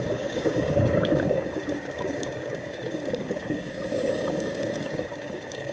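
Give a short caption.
Underwater sound of a diver's scuba breathing.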